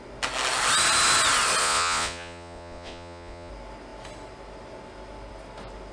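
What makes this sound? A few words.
drill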